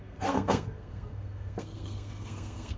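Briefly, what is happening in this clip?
Hand rubbing and sanding in a workshop, over a steady low motor hum.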